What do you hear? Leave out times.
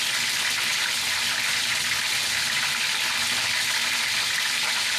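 Chicken drumsticks sizzling steadily in shallow hot oil in a frying pan, with fine crackles throughout, while a spatula turns them in the pan.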